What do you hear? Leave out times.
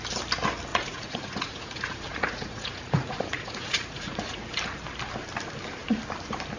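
A litter of three-week-old puppies eating raw chicken: many soft, irregular wet clicks and smacks as they lick, suck and mouth at the meat.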